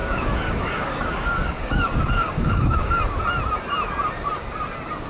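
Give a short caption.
Many seabirds, gulls of a cliff colony, calling over one another in a constant stream of short, rising-and-falling cries.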